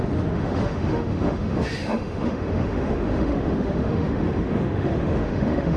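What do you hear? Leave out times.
Freight train of tank cars and covered hoppers rolling past close by: steady noise of steel wheels on rail.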